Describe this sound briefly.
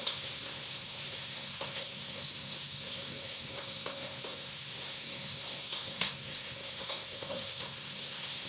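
Sliced onions sizzling in rendered chicken fat in a wok, stirred with a wooden spatula that scrapes and now and then knocks against the pan. The sizzle is steady.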